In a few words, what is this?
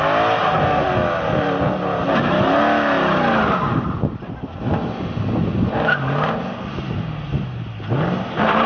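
car engine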